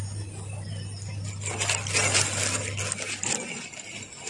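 Dry wheat bran poured and tapped out of a plastic tub into a bowl, a soft rustling hiss, over a steady low hum that stops about three and a half seconds in.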